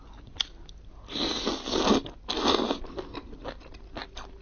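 A person slurping glass noodles from a spicy stew: two long, loud slurps a little past a second in, with small wet chewing clicks around them.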